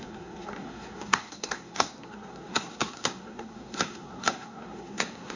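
Fingers and fingernails picking at the sealed top of a cardboard phone box: a string of about a dozen sharp, irregular clicks and ticks.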